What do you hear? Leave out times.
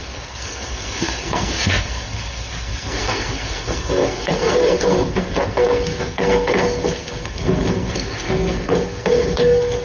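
A homemade wooden spatula stirring and scraping a frying mix of bacon lardons, onions, mushrooms and chopped tomatoes in a cast-iron Dutch oven. The food sizzles softly under irregular knocks and scrapes of the spatula against the pot.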